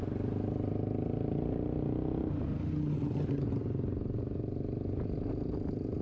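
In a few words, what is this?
engine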